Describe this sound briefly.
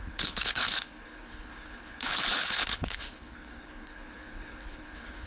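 Flux-core wire-feed welder striking short tack welds on angle-iron brackets.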